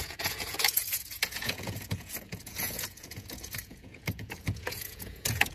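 Light metallic jangling and irregular clicks of small objects being handled, with no engine running yet.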